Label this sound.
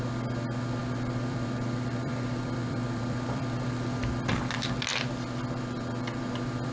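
keyboard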